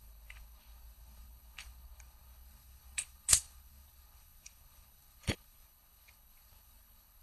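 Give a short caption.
Scattered small clicks and plastic handling noises as white wire connectors are unplugged from a laser-printer fuser unit and its plastic frame is turned over.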